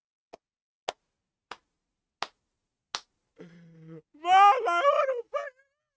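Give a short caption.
A man laughing hard.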